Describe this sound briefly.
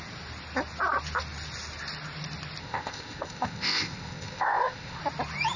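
Domestic hens clucking with short scattered calls while foraging, with sharp clicks of pecking at food scraps on dry ground.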